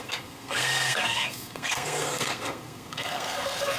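Brother P-touch PT-E550W handheld label printer printing a label. Its tape-feed mechanism whirs in a few short runs, then a steadier whine begins about three seconds in.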